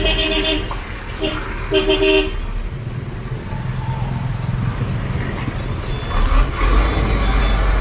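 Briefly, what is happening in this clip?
Street traffic with engines running, and vehicle horns honking.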